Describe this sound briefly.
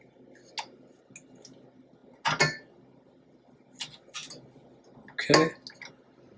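Spatula and fingers scraping butter off the wire whisk and the sides of a stainless-steel stand-mixer bowl, with light clinks and scrapes and two louder knocks against the bowl.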